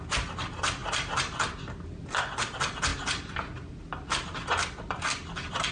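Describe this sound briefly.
Chef's knife chopping celery stalks on a wooden cutting board.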